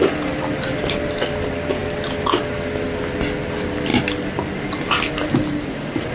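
Crispy breaded fried chicken being pulled apart by hand and chewed: scattered sharp crackles of the coating, over a faint steady hum.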